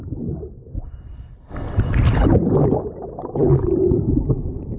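Muffled underwater gurgling and rumbling of seawater heard by a camera below the surface, louder from about two seconds in.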